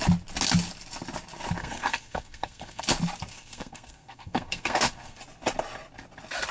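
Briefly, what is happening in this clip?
Packs of 2022 Clearly Donruss football cards being torn open by hand, their wrappers crinkling, with the cards clicking and sliding against each other as they are handled: an uneven run of short rips, crackles and clicks.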